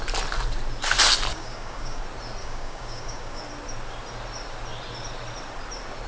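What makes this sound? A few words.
outdoor ambience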